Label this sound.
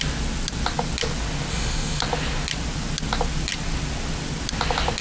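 mouse click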